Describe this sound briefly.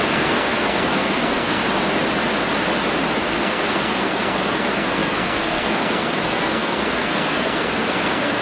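Steady rain falling, an even, unbroken hiss with no separate drops, thunder or other sounds standing out.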